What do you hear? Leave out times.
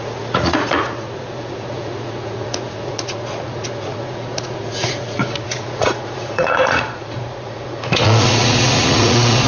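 Small knocks and rubbing of wood and a pencil on the steel top of a SawStop table saw.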